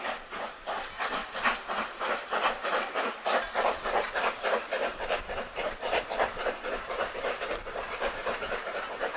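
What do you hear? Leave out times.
Beyer-Peacock 2-4-0T steam tank locomotive working a train, its exhaust chuffing in a quick, even rhythm over a steady hiss of steam.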